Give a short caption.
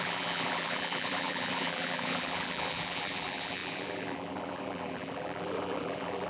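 Wood-Mizer LT40 portable band sawmill cutting a Douglas fir piling: a steady hiss of the band blade in the wood over the running engine.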